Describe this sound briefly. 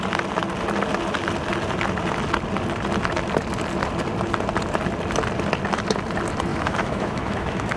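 E-bike rolling over a dirt and gravel track: steady tyre crunch and rattle full of small irregular clicks, with a faint steady hum underneath.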